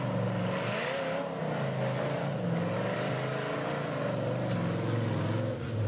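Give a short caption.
Propane-fuelled Ford engine of a rock bouncer buggy revving hard and unevenly as it climbs a rocky hill, its pitch rising and falling over and over.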